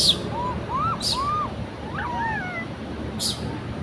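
A bird's sharp, high chirp that sweeps downward, given three times, with several softer rising-and-falling calls between them.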